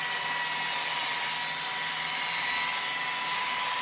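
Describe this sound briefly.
Hitachi rotary polisher running steadily at about 1,400 rpm, a steady motor whine over the hiss of a denim pad with compound buffing a car's painted panel to level orange peel.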